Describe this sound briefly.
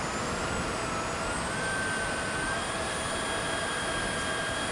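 Model turbine engine of an RC jet in flight, heard from a camera on its fuselage: a high whine over a loud rush of air noise.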